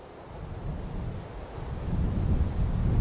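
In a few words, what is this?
wind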